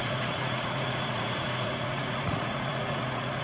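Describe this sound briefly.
Semi truck's diesel engine idling steadily as the rig creeps through a tight turn, with a few short bursts of air-brake hiss. Two sharp clicks stand out.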